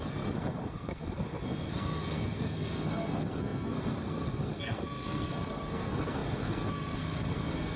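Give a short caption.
Motorboat under way: a steady engine drone under a constant rushing noise.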